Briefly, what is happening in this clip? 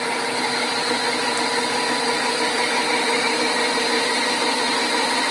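Power engine hatch actuator on a Fountain 38 Lightning powerboat running as the hatch opens.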